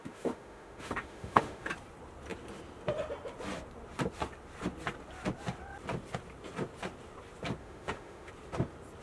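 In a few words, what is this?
dough slapping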